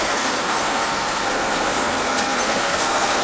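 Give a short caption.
Heavy rain falling steadily, a dense, even hiss of countless drops.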